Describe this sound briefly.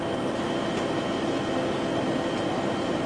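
Steady hum of running kitchen machinery: a constant low drone with a faint high whine above it, unchanging in level.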